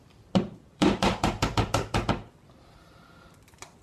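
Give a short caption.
An egg being tapped and cracked into a ramekin lined with cling film.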